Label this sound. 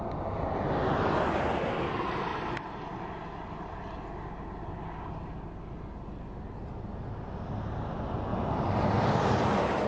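traffic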